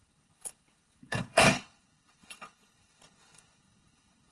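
Scissors clacking twice against the work table about one and a half seconds in, the second knock the louder with a brief metallic ring, amid faint handling ticks.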